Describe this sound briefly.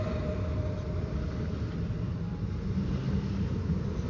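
A Koleje Mazowieckie Pesa Elf electric multiple unit passing close by: wheels rumbling on the rails under a steady multi-tone whine from its electric traction motors.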